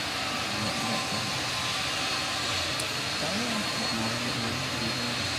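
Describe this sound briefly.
Steady outdoor background hum with faint, indistinct voices in the distance, no single sound standing out.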